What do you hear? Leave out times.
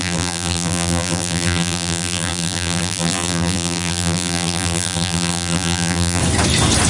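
Kitchen tap running steadily into a stainless-steel sink as a bunch of celery is rinsed under the stream, with a few brief clicks and splashes.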